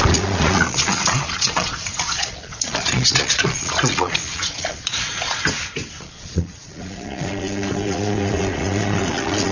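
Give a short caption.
AEG Öko Lavamat Sensorlogic 6955 front-loading washing machine on slow wash tumbles: wet laundry and water slosh and patter in the turning drum over a steady mechanical hum from the machine.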